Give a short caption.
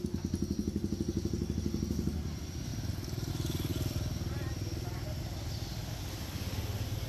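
Street traffic dominated by motorcycles.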